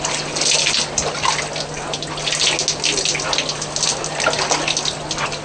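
Water scooped from a plastic barrel with a plastic dipper and poured out, splashing into a pot in several uneven pours, the loudest about a second in and around three seconds in. A faint steady low hum runs underneath.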